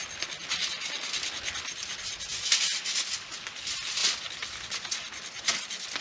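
Wasabi being grated on a small metal grater: repeated irregular rasping strokes, a few of them louder near the middle and one just before the end.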